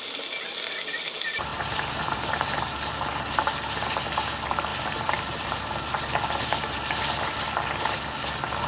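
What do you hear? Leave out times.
Water at a rolling boil in a stainless steel saucepan, a faint steady bubbling and crackling.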